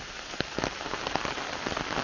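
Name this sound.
rain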